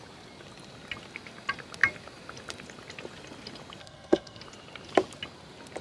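Batter-coated raw banana slices deep-frying in hot oil: a steady sizzle dotted with sharp crackles and pops, a few of them loud.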